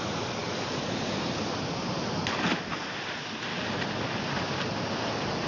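Fast-flowing water rushing and churning through a concrete-lined irrigation channel, a steady rush, with a brief louder noise about two and a half seconds in.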